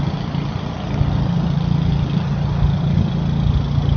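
Steady low hum of an idling car engine, with faint outdoor background noise.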